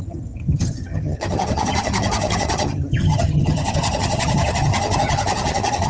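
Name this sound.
metalwork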